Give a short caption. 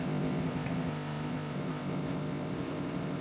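Cabin noise of a Let L-410 Turbolet's twin turboprop engines during the descent to land.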